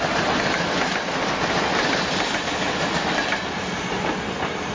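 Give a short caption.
Passenger coaches rolling past close by, their wheels clattering over rail joints.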